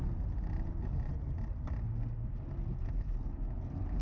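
Rally car engine running hard, heard from inside the car, over heavy rumble from the tyres and the snowy gravel road. The engine pitch shifts up and down with gear changes and rises again as the car accelerates near the end, with a few brief knocks from the road.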